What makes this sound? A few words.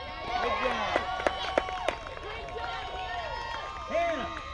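softball bat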